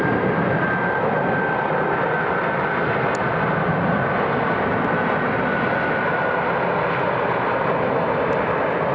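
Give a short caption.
Boeing 747 freighter's four jet engines during landing and rollout.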